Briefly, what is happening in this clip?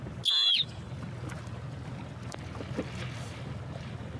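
Steady low hum of a motorboat running slowly, with wind on the microphone and water noise.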